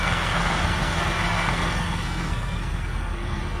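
Bus diesel engine idling steadily, with an even hiss over the low engine hum.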